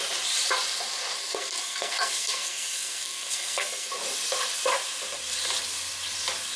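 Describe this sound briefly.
Sliced beef sizzling in oil in a pot while being stirred and turned with a plastic slotted spatula.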